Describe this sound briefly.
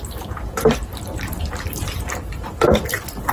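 Close-up eating sounds of jajangmyeon noodles in black bean sauce: wet mouth smacks and chewing.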